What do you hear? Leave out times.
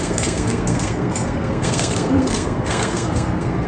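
Plastic candy wrappers crinkling and rustling in irregular crackles as hands sort through a tray of wrapped sweets and pick one out.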